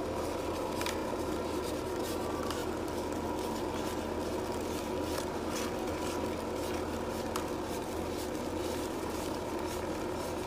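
Small home cotton candy machine running, its spinning head motor giving a steady hum with faint scattered ticks, and two sharper clicks about half a second in and past the middle.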